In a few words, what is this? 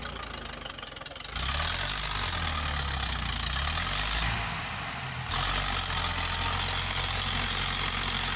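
motor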